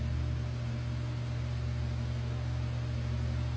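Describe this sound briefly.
Engine oil trickling from a jug through a plastic funnel into a small diesel engine's crankcase, under a steady low hum and hiss.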